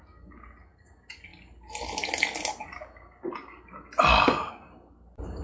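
Close-up wet mouth sounds of drinking and eating: sipping and swallowing from a glass and chewing food, in short loud bursts about one and a half, three and a half and five seconds in.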